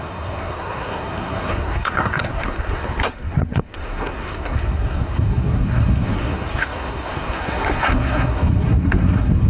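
Honeybees buzzing around a hive, with wind rumbling on the microphone. Several sharp knocks and clicks, loudest about one and a half to three seconds in and again later, come from the wooden hive's outer cover being handled and lifted off.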